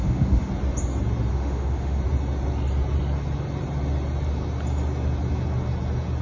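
Outdoor ambience: a steady low rumble with a hum in it, with a few brief, faint, high bird chirps scattered through it.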